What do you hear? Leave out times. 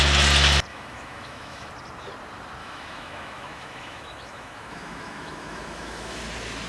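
Diesel engine of a rail-mounted excavator running steadily.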